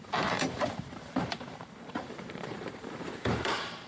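Scattered knocks and clicks inside a car's cabin. A short rustle comes about half a second in, two sharp clicks follow around a second and a half, and a sharper click-knock comes near the end.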